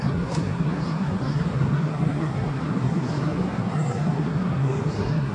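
Steady low rumble of street traffic, with a few brief, faint high chirps scattered through it.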